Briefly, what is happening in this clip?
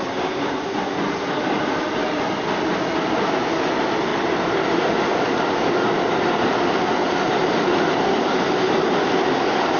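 New York City subway trains on the tracks beyond the platform.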